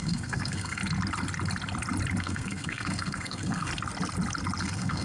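Water circulating in a goldfish tank, trickling and bubbling steadily over a low, even hum.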